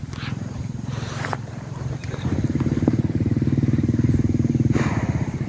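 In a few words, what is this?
motorbike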